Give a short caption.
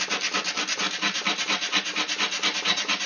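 Abrasive paper rubbed by hand over the steel jaws of a rusty Knipex side cutter to scour off the rust: rapid, continuous back-and-forth rasping strokes.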